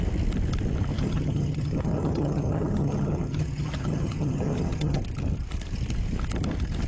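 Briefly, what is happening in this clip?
Mountain bike rolling down a dirt trail: a steady rumble of tyres and wind buffeting the microphone, with the bike rattling over the ground.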